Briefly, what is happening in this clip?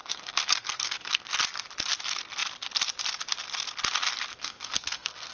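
A 5x5 Rubik's cube being turned quickly by hand: a rapid, continuous run of plastic clicks and rattles as its layers are twisted.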